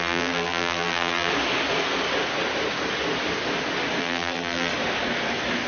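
Several Lionel model trains running at once around a layout, giving a steady whirring rumble of motors and wheels on metal track with no breaks.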